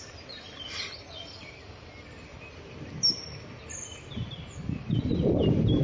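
Small birds chirping: short, falling chirps in quick series. From about five seconds in, a loud, irregular low rumble of wind buffeting the microphone comes up and becomes the loudest sound.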